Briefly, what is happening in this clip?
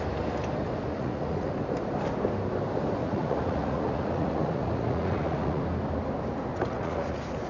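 Steady low outdoor street background noise, with faint rustling and a few small clicks from clothing and a cloth bag being handled close by.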